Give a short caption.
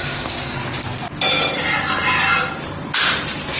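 Steel kitchen utensils clanking against a pan.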